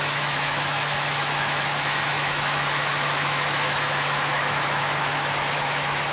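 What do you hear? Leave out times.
Coffee cherry processing machinery, a motor-driven bucket elevator and conveyors, running steadily: a constant low hum under an even mechanical whir.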